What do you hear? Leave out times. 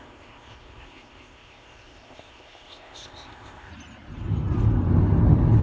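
A steady low rumble of distant road traffic.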